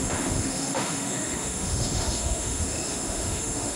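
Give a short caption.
Outdoor background: a low wind rumble on the microphone, with faint high bird chirps and a few faint taps.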